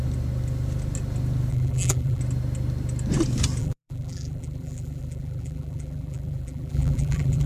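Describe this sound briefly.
Steady low hum of a Toyota Hilux Vigo's 2KD diesel idling in slow street traffic, with a few light clicks.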